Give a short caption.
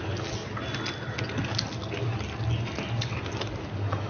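Fingers squishing and mixing rice with curry on a banana leaf, and mouths chewing, heard as many small wet clicks and smacks. A steady low hum runs underneath.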